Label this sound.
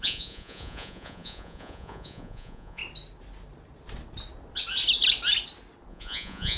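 songbird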